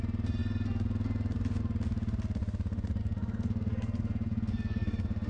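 Small vehicle engine running steadily at low speed, an even, rapid low pulsing.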